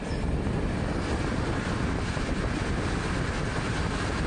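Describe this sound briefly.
Passenger train running, heard from an open carriage window: a steady rumble of wheels on rail mixed with wind noise.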